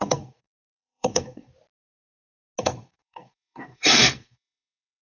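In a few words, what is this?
mouse click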